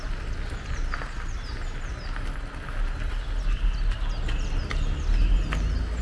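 Small birds chirping: many short calls that fall in pitch, with a few sharp clicks, over a low rumble.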